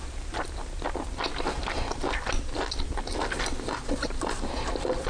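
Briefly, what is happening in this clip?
Close-miked eating sounds: biting and chewing crispy fried pork, with many short crunching crackles and wet chewing.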